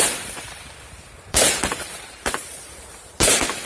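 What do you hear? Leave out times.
A 136-shot consumer fireworks cake firing its shots one after another.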